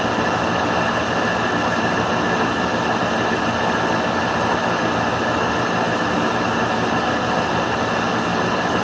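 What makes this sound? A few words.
background drone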